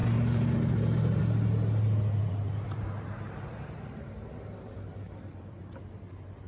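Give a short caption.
A motor vehicle drives past.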